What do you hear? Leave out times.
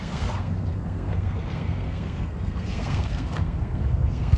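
Wind buffeting the microphone in a steady low rumble, with small lake waves washing softly on the shore.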